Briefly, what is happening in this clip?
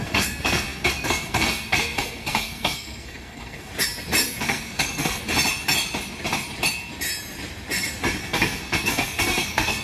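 Union Pacific freight train's covered hopper cars rolling past at close range, their wheels clacking over the rail joints in a fast, irregular stream of clicks over a steady rumble, with a thin high squeal coming and going.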